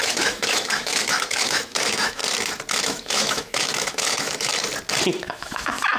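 3D-printed plastic bevel-gear motion rectifier with toothbrush-bristle ratchets, turned back and forth by hand, giving a rapid irregular run of clicks. The nylon bristles ride over the gear teeth as the freewheeling ratchet slips, so the output keeps turning one way whichever way the input goes.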